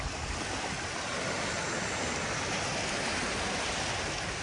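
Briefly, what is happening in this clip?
Calm sea surf washing steadily onto a beach, with light wind on the microphone.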